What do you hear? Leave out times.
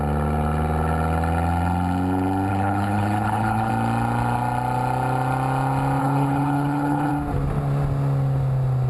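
Abarth 695 Biposto's turbocharged 1.4-litre four-cylinder engine through its Akrapovič exhaust, heard at the tailpipe. It climbs in pitch as the car accelerates and drops sharply at several gear changes.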